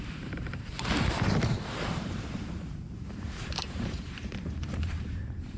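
Handling noise from a kayak angler working a baitcasting rod and reel: a loud rustle about a second in and a sharp click near four seconds, over a low rumble of wind on the microphone.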